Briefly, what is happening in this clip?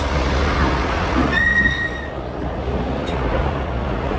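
Semi-truck diesel engine running, heard from inside the cab as the tractor rolls slowly, a steady low drone.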